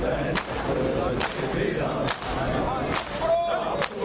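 Crowd of men beating their chests in unison (matam), each stroke a sharp collective slap, evenly spaced a little more often than once a second. A chanted lament from many voices carries on between the slaps.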